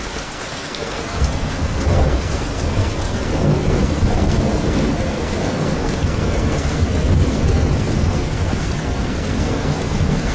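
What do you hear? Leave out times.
Steady rain with a long roll of thunder.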